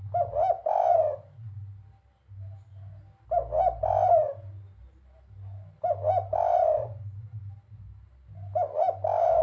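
Spotted dove cooing its three-note 'kuk 3' call, two short notes then a longer one, four times about every two and a half seconds.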